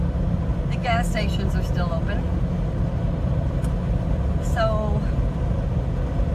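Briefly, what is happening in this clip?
Steady low rumble of a car driving, heard from inside the cabin, with a voice speaking in short snatches over it.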